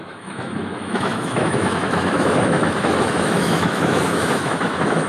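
CrossCountry Voyager diesel train running past on the far line. Its rumble grows loud about a second in and stays loud, with a thin high whine above it.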